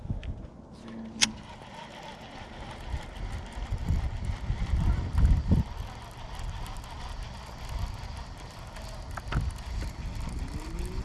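A low, uneven rumble throughout, with a sharp click about one and a half seconds in. Near the end an electric trolling motor starts up: its whine rises in pitch and then holds steady.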